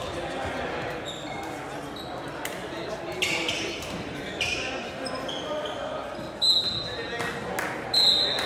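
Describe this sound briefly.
Basketball bouncing on a hardwood gym court, with voices echoing through the large hall. A few short high-pitched sounds cut through.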